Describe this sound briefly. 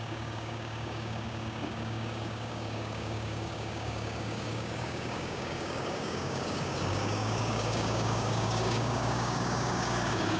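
Diesel engines of a JCB backhoe loader and a Sonalika DI 35 tractor pulling a trailer, running at work with a steady low hum.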